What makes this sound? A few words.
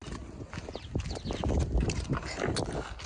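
footsteps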